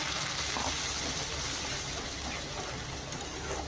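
Liquid hitting hot oil and fried onions in a metal kadai, sizzling loudly and slowly dying down as it is stirred with a metal spatula. There is one sharp clink about a second in.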